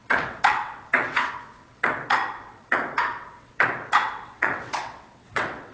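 Table tennis rally: the ball clicking sharply off the table and the paddles in a steady back-and-forth, the clicks coming in quick pairs (bounce, then hit) about once a second, each with a short echo.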